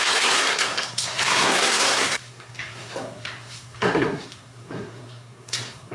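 Crinkling and rustling of snack packets and bags being put away into a wire basket, for about three seconds. Then a few light knocks and clicks as things are handled on the kitchen counter, the clearest knock about halfway through.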